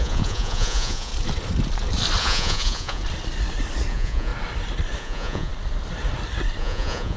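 Bicycle riding over a rough forest dirt track: wind buffeting the microphone over tyre rumble and the rattle and knocking of the bike, with a louder hiss about two and a half seconds in.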